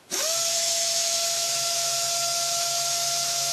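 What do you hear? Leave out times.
Air-powered random orbital sander running on a wooden board: a steady high whine over a hiss.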